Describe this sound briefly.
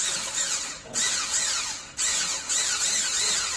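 Electric hand blender with a whisk attachment whirring in a bowl of cake batter.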